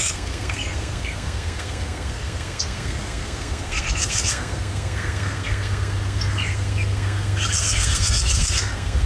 Soundscapes > Nature
Mill St bird trashing 11/04/2024
Bird in the neighborhood
birds, trashing, bird, nature, field-recording